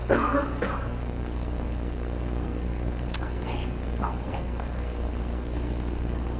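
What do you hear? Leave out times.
Steady low electrical hum and room noise of a lecture-hall recording.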